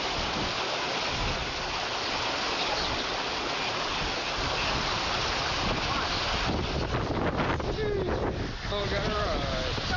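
Water rushing steadily down an open water-slide flume, a dense continuous hiss. About six and a half seconds in it turns to a heavier low rumble of wind buffeting the microphone, with faint voices in the background.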